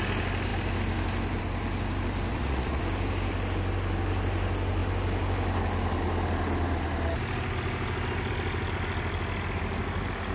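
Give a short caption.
Massey Ferguson tractor engine running steadily, driving a multicrop thresher that is threshing paddy.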